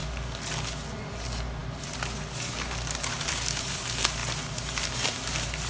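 Sterile drape rustling as gloved hands unfold it and smooth it over the shoulder, in short scattered crackles over a steady low hum.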